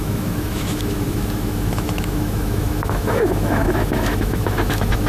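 Steady low hum of a Baxi combi gas boiler running normally after a repair. From about two and a half seconds in, irregular scratching and sharp clicks of handling noise close to the microphone sit over the hum and are the loudest sounds.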